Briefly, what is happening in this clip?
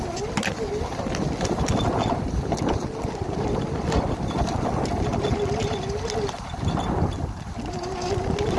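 Bicycle riding over rough dry grass: tyre rumble and wind on the microphone.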